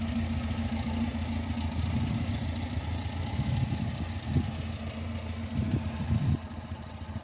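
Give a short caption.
1966 Alfa Romeo Duetto 1600 Spider's twin-cam four-cylinder engine idling steadily.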